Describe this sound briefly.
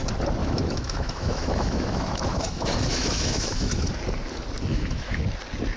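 Wind buffeting the microphone on a mountain bike descending a dirt trail, with the tyres rolling over gravel and the bike rattling in many short clicks.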